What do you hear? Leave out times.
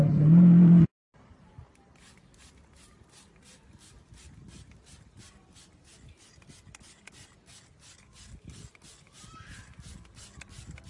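A car engine revving.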